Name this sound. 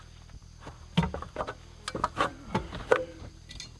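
hacksaw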